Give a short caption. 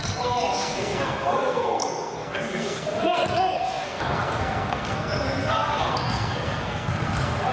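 A basketball bouncing on a hardwood gym floor during a pickup game, with players' voices echoing around the large hall.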